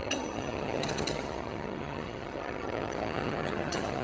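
Gumball vending machine's metal crank being turned by hand, its coin mechanism clicking and ratcheting in a few short clusters.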